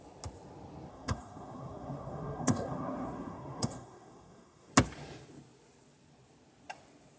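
About six sharp taps of a fingertip on a car head unit's touchscreen, spaced unevenly a second or so apart.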